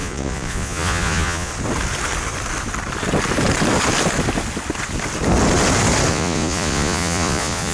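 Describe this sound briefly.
Wind rushing over the microphone of a camera carried by a skier going downhill, mixed with the skis running over groomed snow.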